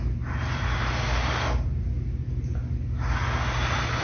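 A person blowing hard by mouth on wet acrylic paint to push it across the canvas: two long breathy blows of about a second each, with a short pause between, over a steady low hum.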